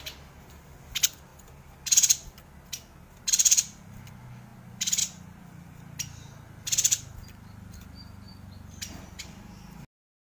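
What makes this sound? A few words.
yuhina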